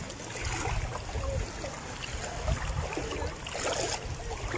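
Wind rumbling on a phone microphone over shallow sea water, with faint lapping of the water.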